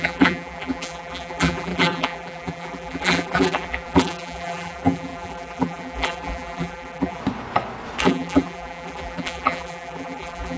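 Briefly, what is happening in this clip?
A hand chisel clearing the waste out of saw-cut notches in a clamped row of pine lattice bars: irregular sharp wooden clicks and knocks as the chisel is worked in the notches and the chips break free.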